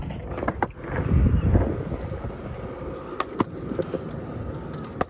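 Skateboard wheels rolling over concrete with a steady rumble, broken by sharp clacks of the board in pairs: about a second in, past halfway, and near the end.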